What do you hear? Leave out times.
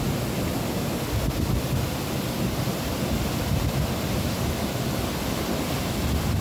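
Waterfall crashing into a rocky pool close by, a steady rush of water.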